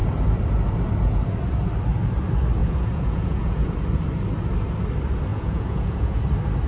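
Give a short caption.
Steady road and wind noise inside the cabin of a third-generation Toyota 4Runner driving at road speed: a loud, even low rumble with no change in pace.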